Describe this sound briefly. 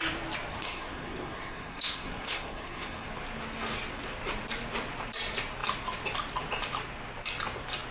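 Close-up eating sounds of a man eating rice and soft chicken liver adobo by hand: wet chewing and lip smacks, with many sharp, irregular clicks.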